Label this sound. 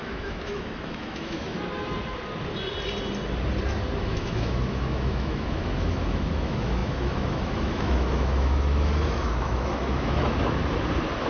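vehicle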